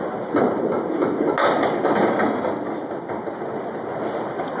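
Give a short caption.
Candlepin bowling alley sounds: small balls rolling down the wooden lanes and knocking into pins, with several sharp knocks and clatters scattered through, over a steady hubbub of indistinct voices.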